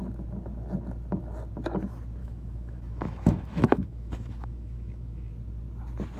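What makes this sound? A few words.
screw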